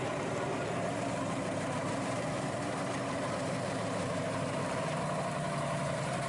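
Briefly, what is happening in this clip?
Engine of a 1970 Chevy Vega pro street drag car running at a steady idle as the car rolls slowly past.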